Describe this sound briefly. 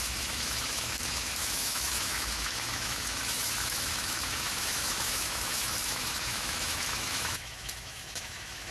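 Spicy marinated chicken and rice cakes (dakgalbi) sizzling on a cast-iron griddle over a gas burner, a steady frying hiss with scattered light clicks of metal tongs turning the food.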